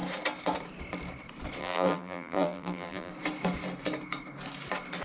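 Soft ticks and rustles of fingers handling and braiding dry pine needles on a picnic table, over a faint steady hum that cuts off about five seconds in.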